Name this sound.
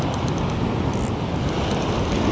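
surf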